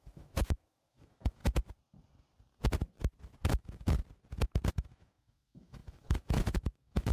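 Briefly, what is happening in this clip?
Irregular scratchy knocks and rubbing, in quick clusters with dead silences between: handling noise on a microphone carried by someone walking.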